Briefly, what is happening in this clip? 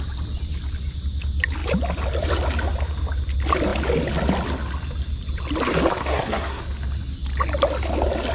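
Kayak paddle strokes in calm water.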